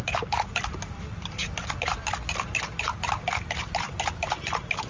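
Metal spoon beating eggs in a small steel bowl, clinking rapidly against the sides at about six strokes a second.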